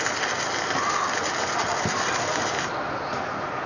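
Stick-welding arc from a Jasic NB200 inverter welder burning on stainless steel: a steady, high hiss. The arc cuts out for about a second near the end, then strikes again; the welder judges the stick arc very good.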